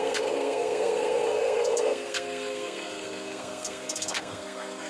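Huina 1573 RC dump truck's electric drive motor and gearbox whining as it crawls over sand. The whine drops noticeably quieter about two seconds in, and a quick run of four or five clicks comes near the end.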